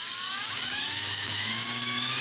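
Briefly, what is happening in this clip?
Handheld power drill working through the mounting corner of a plastic junction box into the wall. Its motor whine climbs in pitch as it spins up, grows louder.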